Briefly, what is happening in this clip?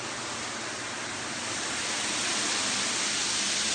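Automatic rollover car wash running: red rotating brushes scrubbing a small car under steady water spray, a loud, dense rushing noise.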